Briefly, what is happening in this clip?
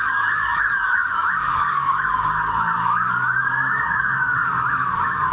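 Police motorcycle sirens passing.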